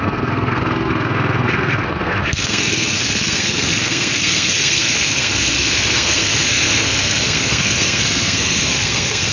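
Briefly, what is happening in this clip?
Motorcycle engine running steadily at low road speed.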